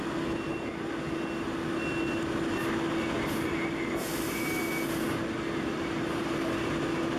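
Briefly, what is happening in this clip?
Fire tanker trucks running, with a steady hum throughout, while water gushes out of a tanker's dump chute into a portable drop tank with a heavy rushing noise.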